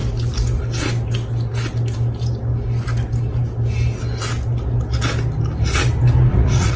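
Instant noodles being slurped and chewed: a string of short, wet sucking slurps, several a few seconds apart, over a steady low hum.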